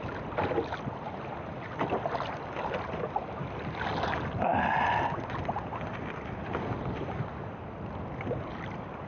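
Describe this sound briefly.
Sea water lapping against a small outrigger boat, with wind and scattered light knocks from handling the fishing line and bait in the boat.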